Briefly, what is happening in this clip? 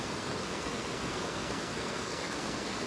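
A small waterfall on a tiny mountain creek, water pouring over a low log-and-rock ledge just below, making a steady, unbroken rush.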